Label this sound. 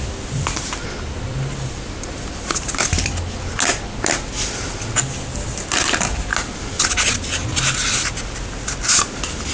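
plastic packaging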